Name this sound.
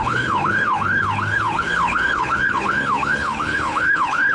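ambulance siren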